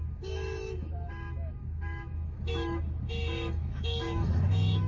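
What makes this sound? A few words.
car alarm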